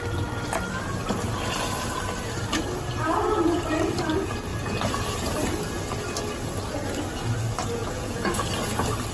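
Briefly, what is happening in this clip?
Steel ladle clinking and scraping against steel pots as thick mutton curry is spooned into a serving karahi.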